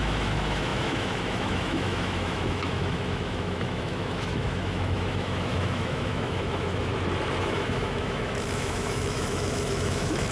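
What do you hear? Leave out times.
Boat engine running steadily at trolling speed, with water rushing past the hull and wind on the microphone; a few brief stretches of hissing spray.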